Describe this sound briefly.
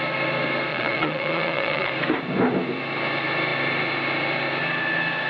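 Electric-hydraulic firewood processor running in automatic mode: its electric motor and hydraulic pump give a steady hum with a few held tones.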